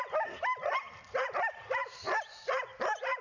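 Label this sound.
dog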